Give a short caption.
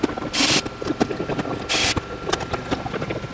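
Power drill run in four short bursts.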